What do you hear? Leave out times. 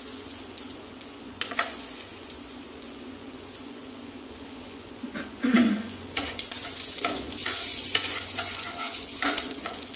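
Green cardamom pods and a chilli sizzling in hot mustard oil in a non-stick kadai, stirred with a wooden spatula: the tempering (phoron) stage.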